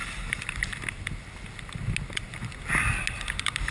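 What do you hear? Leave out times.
Irregular sharp clicks and knocks of climbing gear and the body-mounted camera being jostled as a climber moves on rock, over a low rumble of wind and handling on the microphone.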